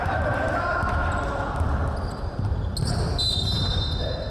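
A basketball being dribbled on a hardwood gym floor, low thuds repeating in an echoing hall, with players' voices. About three and a half seconds in, a loud, steady high-pitched tone starts and fades away.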